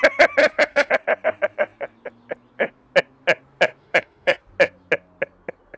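A man laughing hard: a long run of rhythmic 'ha' pulses, quick at first, then slowing and fading toward the end.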